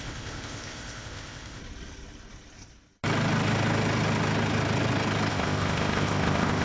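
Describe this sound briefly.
Boat engine running steadily under a hiss of water and wind.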